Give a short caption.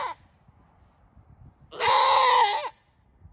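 A doe goat in labor bleating loudly over and over.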